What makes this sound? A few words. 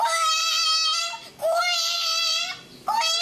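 singing voice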